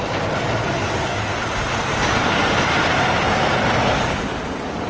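Semi tractor-trailer driving past, its engine and tyre noise swelling to a peak about halfway through and then easing off.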